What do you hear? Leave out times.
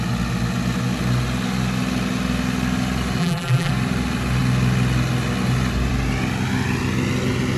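Massey Ferguson 1035 tractor's diesel engine running steadily under heavy load.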